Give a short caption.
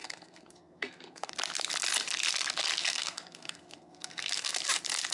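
Plastic wrap crinkling and tearing as it is peeled off logs of foam beads (floam), in repeated bursts with short pauses.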